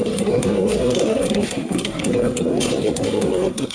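Sonora phonograph spring motor being wound with its hand crank: quick metallic ratchet clicks over a gear whir, stopping shortly before the end.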